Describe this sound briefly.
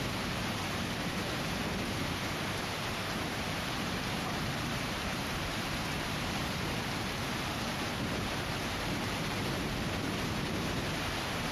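Thunderstorm: steady rain hissing throughout, with several low rolls of thunder.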